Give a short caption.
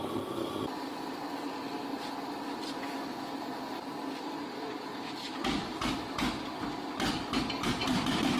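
A vintage single-cylinder tractor engine is hand-turned by its flywheel and catches on a cold start.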